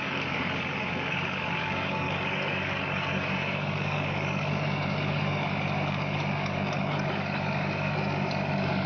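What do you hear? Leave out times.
New Holland 3630 tractor's three-cylinder diesel engine running steadily under load, driving a single-speed rotavator through thick grass.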